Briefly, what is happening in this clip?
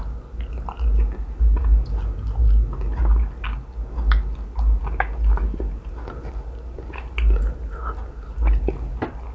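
A person biting and chewing a bone-in chicken wing close to the microphone.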